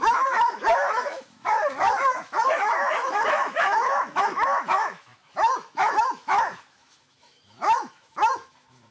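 Dogs barking hard and fast at a jaguar they are holding at bay. The barking is dense and overlapping for about five seconds, breaks into short bursts, and ends with two last barks near the end.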